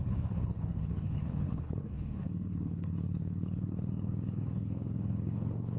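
Harley-Davidson V-Rod Muscle's liquid-cooled 1250 cc Revolution V-twin running at low road speed as the bike rounds a corner into a side street. The engine note changes briefly about one and a half seconds in, then runs steady.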